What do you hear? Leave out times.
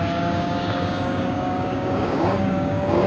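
Drag racing cars running hard down the strip away from the listener, their engines a steady, slowly falling note heard at a distance.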